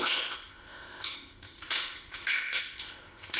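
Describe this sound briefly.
Close-miked eating of king crab.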